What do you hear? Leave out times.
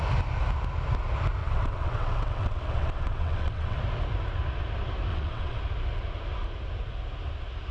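Jet airliner engines.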